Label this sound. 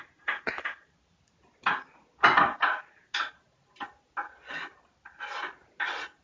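knocks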